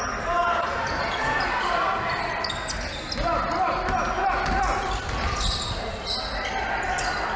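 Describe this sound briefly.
A basketball bouncing on a hardwood court in a large echoing gym, with voices calling out throughout the play.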